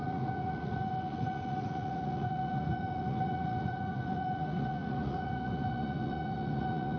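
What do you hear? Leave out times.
Railway level-crossing warning alarm sounding as one steady high tone over the low running noise of a crowd of idling motorcycles.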